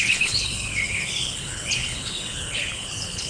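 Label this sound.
birds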